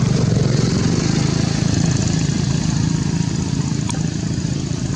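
A motor engine running steadily with a low rumble, with one brief click about four seconds in.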